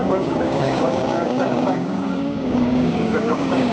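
Grass-track racing sidecar outfits running hard around the circuit, a steady engine note that wavers slightly, with a commentator's voice over it.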